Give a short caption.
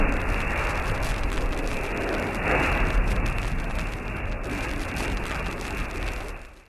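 An explosion setting off a large fireball.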